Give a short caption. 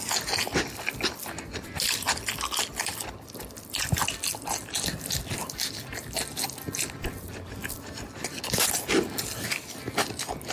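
Close-miked eating: a person chewing and biting food.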